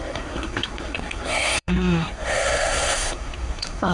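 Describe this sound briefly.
A person slurping and sucking boiled snails out of their shells, in three breathy slurps with small wet mouth clicks between them and a short low hum before some of them.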